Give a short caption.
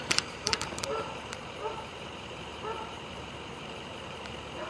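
Distant, indistinct voices over steady outdoor ambience.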